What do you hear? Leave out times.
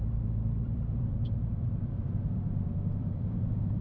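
Scania truck's engine and tyre noise heard from inside the cab while driving, a steady low drone.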